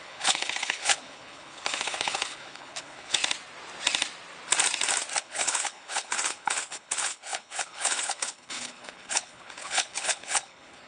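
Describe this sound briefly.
Airsoft electric guns (AEGs) firing full-auto.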